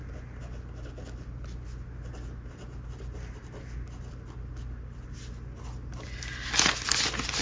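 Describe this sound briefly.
Paper banknotes rustling and crackling as they are handled and flipped through by hand, with fainter pen scratches on paper in the quieter middle stretch.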